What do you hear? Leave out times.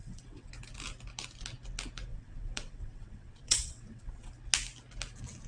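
Scattered light clicks and taps.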